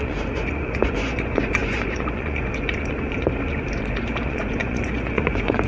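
Kitten lapping water from a clear bowl: short wet clicks and drips, a few scattered ones, then a quicker run of them near the end, over a steady low hiss.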